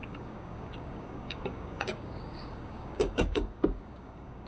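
Plastic trim cover being pressed and snapped onto a roof rail: a few light clicks, then a quick run of four louder clicks and knocks a little after three seconds in.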